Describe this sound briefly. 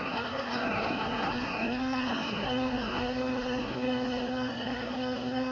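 Philips countertop blender motor running steadily.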